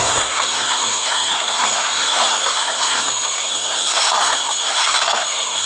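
Cloth rustling and brushing directly against a phone's microphone as a garment is pulled over it, in irregular scratchy swishes, strongest right at the start and again about four to five seconds in. Under it runs a steady high hiss.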